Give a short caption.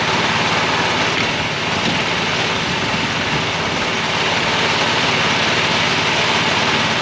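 A ute's engine running steadily at idle.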